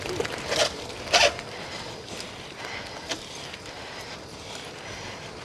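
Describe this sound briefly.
Bicycle riding along a path.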